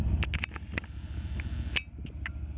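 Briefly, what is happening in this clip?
Loaded coal train rolling past at close range: a steady low rumble of hopper cars on the rails.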